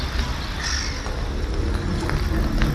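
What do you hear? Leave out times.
Outdoor ambience at a lake's edge: a steady low rumble under a broad hiss.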